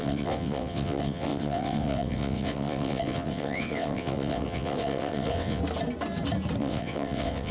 Ville-Marie, Montreal, QC, Canada - Famous tam-tam sunday at Mont-Royal
Famous tam-tam sunday at Mont-Royal
REC: Zoon H4N
Montréal, QC, Canada, 22 May, ~03:00